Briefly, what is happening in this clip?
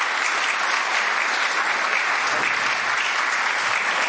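Concert audience applauding steadily: a dense, even patter of many people clapping.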